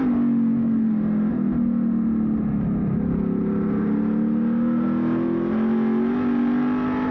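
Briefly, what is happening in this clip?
Street stock race car engine at racing speed, heard from inside the cockpit.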